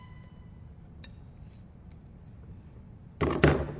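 Metal hand tools handled on a workbench: a short metallic ring at the start, a faint click about a second in, then a louder clatter with two knocks near the end.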